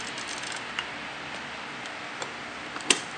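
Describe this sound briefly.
Hands handling a Mamiya C330F medium-format camera's metal body and film back: scattered small clicks and rubbing.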